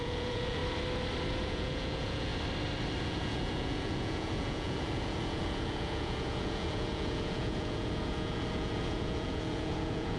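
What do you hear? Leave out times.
Motor vehicle driving along a road at a steady speed: a steady rush of wind and road noise with a low engine note that rises slowly in pitch.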